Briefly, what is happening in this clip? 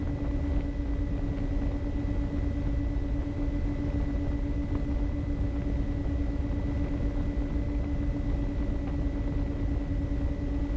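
Twin electric motors and propellers of a MyTwinDream FPV model plane running at constant cruise throttle: a steady hum with a thin high whine above it, over a constant rush of air noise.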